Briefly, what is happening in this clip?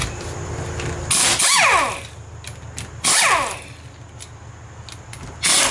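Power drill with a socket spinning 10 mm bolts out of a transmission valve body cover: three short runs of the motor, each winding down in pitch as the trigger is let go. Light clicks of metal come between the runs.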